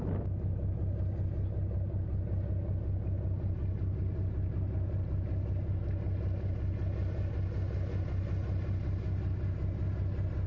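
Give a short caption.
Boat engine running at a steady, unchanging speed: a low, even hum with no rise or fall.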